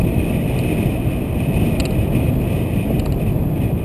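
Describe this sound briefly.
Steady road and wind noise from a car driving along a plant road, with no distinct engine note.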